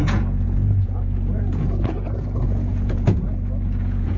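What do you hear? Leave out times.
A sportfishing boat's diesel engines running with a steady low drone, with water splashing and a few sharp knocks.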